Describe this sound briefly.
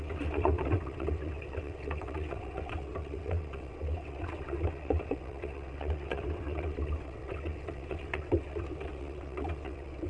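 Kitchen faucet running into the sink while plastic cups, a tumbler and a bowl are rinsed and scrubbed by hand, with frequent light knocks and clatters of the dishes against each other and the sink.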